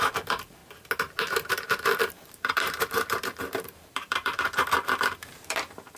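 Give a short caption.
Small screwdriver backing out the screws of a 3D-printed plastic lid.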